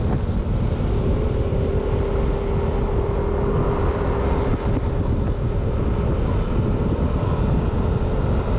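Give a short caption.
Yamaha Aerox 155 scooter cruising on the open road: a steady engine hum that fades in and out under constant wind rumble on the microphone.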